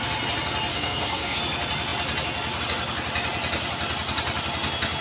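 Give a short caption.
Engine-driven sawmill saw running steadily and cutting lengthwise through logs with a high hissing rasp.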